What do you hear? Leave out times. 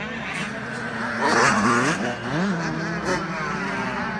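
Motocross dirt bike engines revving and changing gear around the track.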